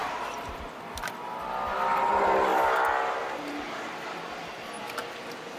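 A passing vehicle swells and fades over about two seconds, with scattered light clicks around it.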